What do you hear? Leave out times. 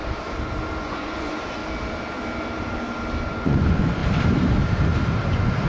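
Twin-engine jet airliners at takeoff power.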